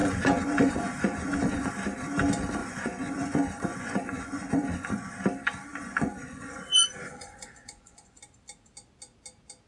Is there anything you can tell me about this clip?
Sound effects > Objects / House appliances
An old planisphere spinning and emitting metallic sounds. * No background noise. * No reverb nor echo. * Clean sound, close range. Recorded with Iphone or Thomann micro t.bone SC 420.